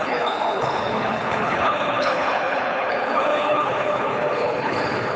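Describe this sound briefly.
Basketball game in an echoing sports hall: the ball bouncing as players dribble, with voices calling out across the court. Short squeaks are heard a few times.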